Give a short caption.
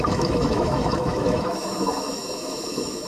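Scuba diver breathing through a regulator underwater.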